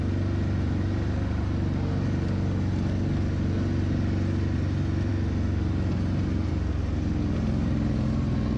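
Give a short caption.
All-terrain vehicle engine running loud and steady, without revving.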